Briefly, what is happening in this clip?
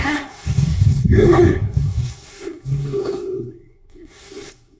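Instant noodles being slurped with the mouth.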